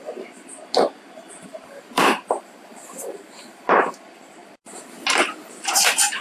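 Small metal parts of an impact driver being handled and set down on a wooden bench: a series of separate clicks and knocks, the loudest about two seconds in, with a quicker run of clicks near the end.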